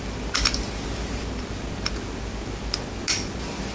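Small metal clicks as a pointed tool pushes a plate into a Colt Mustang pistol slide, ending in one sharp, ringing metallic click about three seconds in as the plate goes home.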